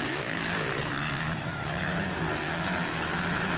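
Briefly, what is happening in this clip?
Several motocross bikes' engines racing around the track, revving up and down so that their overlapping pitches rise and fall continuously.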